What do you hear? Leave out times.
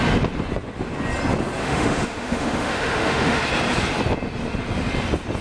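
Double-stack intermodal freight train rolling past close by, a dense, steady rumble of wheels on rail. Heavy wind buffets the microphone, with gusty rises and dips.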